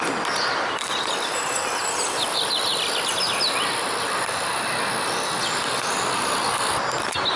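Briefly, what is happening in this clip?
Outdoor ambience: small birds chirping and singing in the background over a steady noisy hiss.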